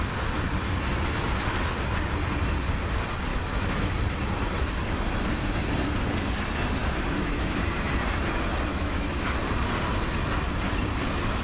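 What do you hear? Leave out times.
Tank cars of a freight train rolling steadily past: a continuous rumble of steel wheels on the rails, with occasional clacks.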